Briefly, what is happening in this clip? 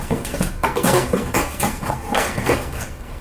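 18-19 Upper Deck Artifacts hockey cards being handled and packs opened: a run of short clicks, crinkles and rustles as wrappers are torn and cards are slid and set down on a glass counter.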